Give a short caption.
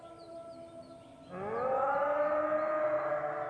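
Soundtrack opening.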